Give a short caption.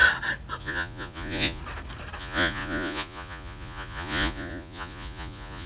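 Pen writing on lined notebook paper: faint, irregular scratching strokes.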